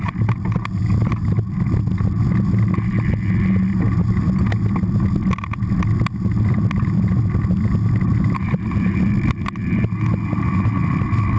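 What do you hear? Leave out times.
Mountain bike rolling fast down a dirt singletrack trail: a loud, steady low rumble of tyres and wind, broken by many small knocks and rattles from bumps in the trail.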